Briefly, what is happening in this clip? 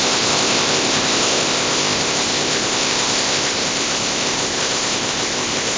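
A tall waterfall in heavy flow, plunging down a cliff into a rocky pool: a loud, steady rush of falling water that does not let up.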